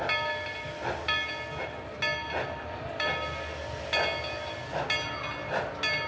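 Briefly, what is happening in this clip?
Tweetsie Railroad's narrow-gauge steam train running along.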